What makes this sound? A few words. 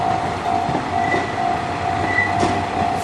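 level crossing, train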